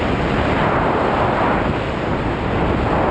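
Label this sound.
wind noise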